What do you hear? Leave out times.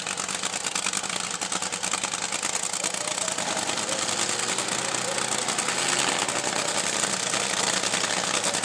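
Top Fuel dragster's supercharged, nitromethane-burning V8 idling with a rough, rapid, steady exhaust beat.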